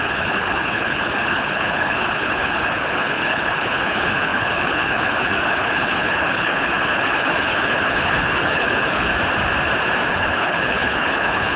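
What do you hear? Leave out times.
Whitewater rapids rushing over a bedrock slide in a creek: a steady, loud roar of churning water.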